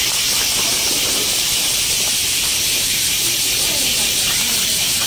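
Chorus of summer cicadas: a steady, high-pitched shrill buzz that holds at an even level throughout.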